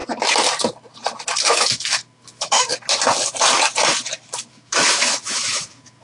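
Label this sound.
card packaging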